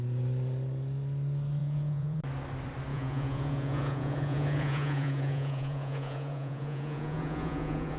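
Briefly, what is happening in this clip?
Sport motorcycle engines, one bike after another, running hard through a tight bend: the engine note rises and falls with the throttle and gear changes.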